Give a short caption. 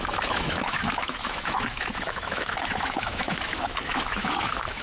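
Red wattle pigs eating watermelon: a dense, irregular run of wet crunching and smacking as they chew the rind and flesh.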